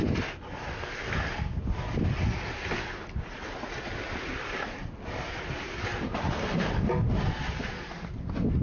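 Repeated swishing, scraping strokes of a tool drawn across wet concrete being smoothed, one every second or two, with a short sharper sound about six and a half seconds in.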